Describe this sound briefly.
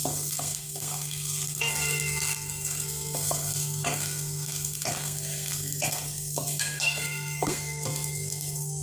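Grated coconut, green chillies and sesame seeds sizzling in hot oil in a steel kadhai, stirred with a wooden spatula that scrapes and taps against the pan: a tempering (phodni) being cooked.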